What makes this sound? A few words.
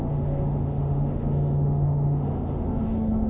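engine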